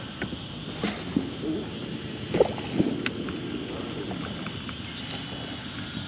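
A steady high insect hum over wind noise on the microphone, with a few light clicks and knocks in the first half as a baitcasting reel is worked.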